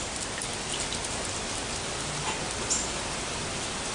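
A few faint, sharp ticks of a small dog's claws on a concrete patio, under a steady background hiss. The ticks cluster in the first second, with another near three seconds.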